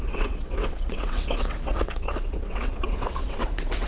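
A person chewing food close to the microphone: a run of small wet clicks and crunches from the mouth.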